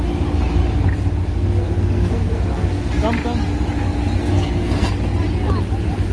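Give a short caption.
Indistinct voices of people walking and talking close by, over a steady low rumble and hum.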